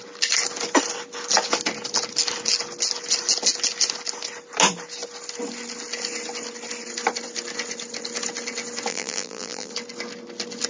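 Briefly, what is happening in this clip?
Scattered clicks, taps and rattles of a socket and extension being worked on an engine's ignition coil bolts and spark plugs.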